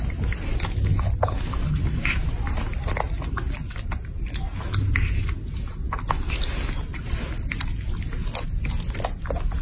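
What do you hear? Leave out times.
Baby macaque biting into and chewing a strawberry held to its mouth: many irregular small clicks and smacks of eating.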